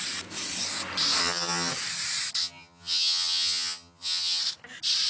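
Aerosol can of 3M 77 spray adhesive spraying in a series of hissing bursts with short breaks between, the longest about a second in.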